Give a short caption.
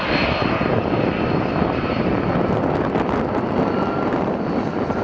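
Airbus A330-200 turbofan engines running at low thrust as the jet taxis and lines up: a steady roar under a high fan whine that drifts slowly in pitch.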